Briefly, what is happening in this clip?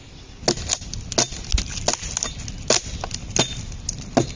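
Dry wood cracking sharply.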